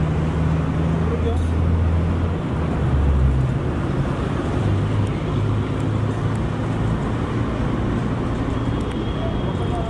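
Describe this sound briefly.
Busy city street traffic: vehicle engines running and passing, with indistinct voices nearby.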